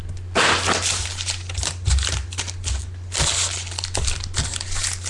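Foil-wrapped trading card packs crinkling and rustling in a run of short bursts as they are handled and stacked on a table.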